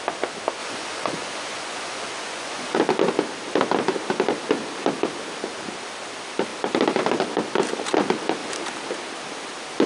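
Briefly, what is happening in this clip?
Fireworks display.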